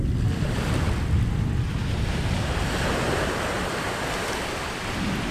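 Anak Krakatau erupting. The deep rumble of a blast just before dies away about a second in, leaving a steady rushing noise that slowly quietens.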